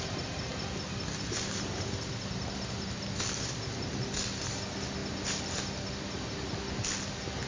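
A handful of brief crackles of dry leaves as a white-tailed doe steps through the leaf litter, spaced a second or two apart, over a steady low hum.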